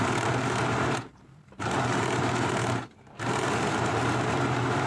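Small electric sewing machine running steadily as it stitches a side seam, stopping twice for about half a second, a little over a second in and again about three seconds in, before starting up again.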